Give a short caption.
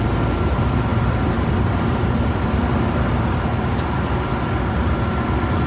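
Inside the cab of a Mercedes-Benz truck cruising on a motorway: a steady low engine drone with tyre and wind noise and a faint steady whine.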